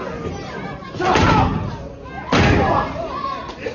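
Two loud impacts in a wrestling ring, about a second and a half apart, each ringing out in the hall's echo: hits or bodies landing in a pro wrestling match.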